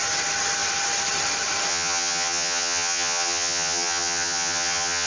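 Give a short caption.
Feed pulverizer (grain grinding mill) running steadily while it sucks grain kernels up its intake hose and blows the ground powder out through a cyclone. A steady whine sits over a loud grinding rush with a low hum beneath.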